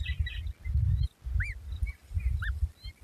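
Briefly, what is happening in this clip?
Birds chirping.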